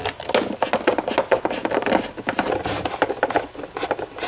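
Long-shaft T10 Torx screwdriver backing a long screw out of a battery case: a run of small, irregular clicks and light scraping as the driver turns and the hand works it.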